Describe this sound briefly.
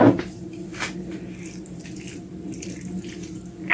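A metal spoon knocking and scraping against a glass jar of sandwich spread and the salad tray: a few separate clinks.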